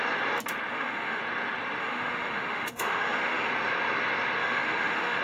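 Galaxy CB radio's speaker hissing with steady static between transmissions, broken twice by a brief click as the signal drops out.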